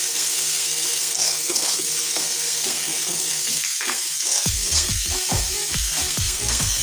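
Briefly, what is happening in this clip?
Chopped onions hitting hot oil in a kadai.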